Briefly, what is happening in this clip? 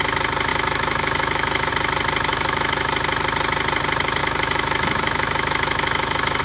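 Mercedes-Benz OM611 2.2 CDI four-cylinder common-rail diesel idling steadily, heard close at the engine bay.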